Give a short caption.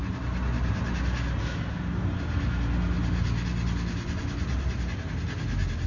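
2B graphite pencil shading on drawing paper: faint, repeated scratching strokes back and forth, over a low background rumble.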